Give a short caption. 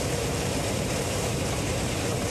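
Combine harvester running steadily: a constant, loud engine-and-machinery drone with no change in pitch or level.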